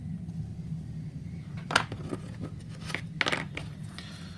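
Light clicks and taps of hard plastic model-kit parts, the elevators and tailplane of a 1/32 Mosquito, as they are handled and offered up to each other. There is one sharp click about two seconds in and a quick cluster of clicks about a second later, over a steady low hum.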